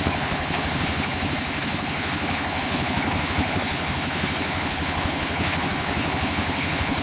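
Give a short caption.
Band sawmill running steadily, its blade cutting lengthwise through a red-timber log.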